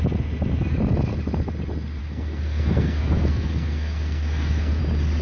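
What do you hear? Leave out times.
Wind buffeting the microphone in irregular gusts over a steady low hum.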